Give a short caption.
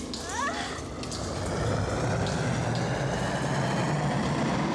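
Film soundtrack.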